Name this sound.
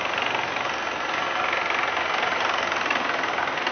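model train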